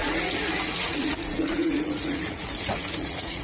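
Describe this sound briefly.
Fish deep-frying in hot oil in a kadai.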